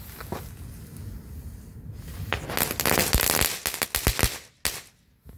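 Crackling ball firework (Comet Knatterball, a Category F1 ground item) going off: a quick run of sharp crackling pops lasting about two seconds, starting nearly two and a half seconds in, with one last pop about four and a half seconds in. A short burn with good crackling.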